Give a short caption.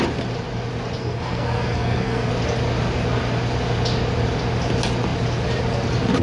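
Steady hum of a commercial kitchen's exhaust hood fan.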